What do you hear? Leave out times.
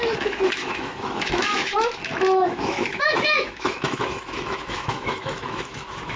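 Crackling of a brown paper bag of microwave popcorn being shaken out into a plastic bowl, with children's voices and exclamations over it.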